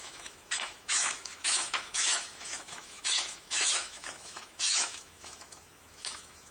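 Folding pocket knife's M390 steel blade slicing through a sheet of paper: a series of about seven short, faint cutting strokes, followed by two brief ticks near the end.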